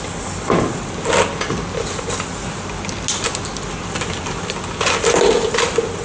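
Hands handling objects on a tactile activity board: a few light knocks and rustles, with a short steady tone and a cluster of knocks about five seconds in.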